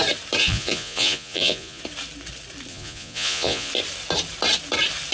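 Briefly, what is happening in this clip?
Perforated metal spatula scraping and tapping against a metal wok as instant noodles are stir-fried, over a steady light sizzle. The noodles are frying as the last of the cooking water boils off. The scrapes come in quick runs.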